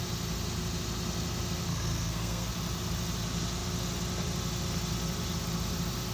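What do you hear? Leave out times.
A vehicle engine idling steadily.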